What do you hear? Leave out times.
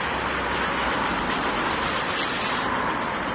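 Golf course sprinkler running.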